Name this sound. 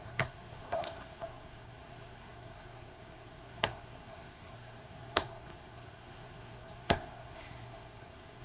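scoring tool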